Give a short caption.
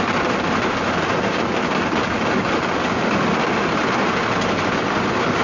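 Rain falling on a car's roof and windshield, heard from inside the car: a steady hiss made of many small drop ticks.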